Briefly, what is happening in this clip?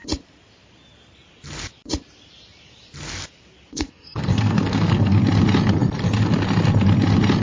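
Small scrapes and taps of a miniature shovel digging and dumping sand, heard as about eight short sharp sounds.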